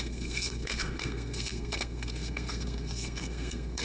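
Tarot cards being shuffled by hand: a quick, irregular run of soft card flicks and snaps.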